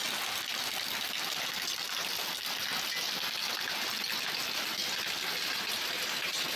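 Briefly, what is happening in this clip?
Shakkarpara dough pieces deep-frying in hot oil in a kadhai: a steady, dense sizzle full of small crackles, which the cook puts down to the rain. Rain falling is mixed in with it.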